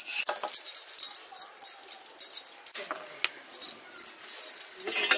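Glass bangles jingling, with light clicks and taps, as hands work roti dough and dry flour. There is a louder, busier patch of handling noise near the end.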